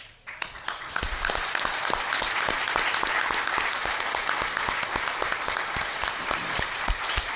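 Audience applauding. It starts about half a second in and carries on steadily, with sharp individual claps standing out from the mass of clapping.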